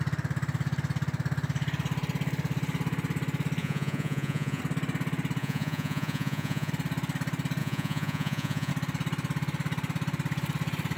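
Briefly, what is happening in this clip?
Small engine of a motorized outrigger boat running steadily under way, a loud, even drone with the rush of wind and water over it.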